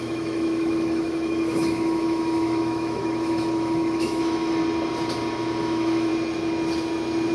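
Industrial media shredder's motor running with a steady hum, and a few faint clicks and knocks near the microphone.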